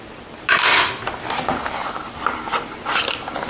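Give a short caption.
A cardboard trading-card box being handled and slid open by hand, making a series of short scraping and rustling sounds.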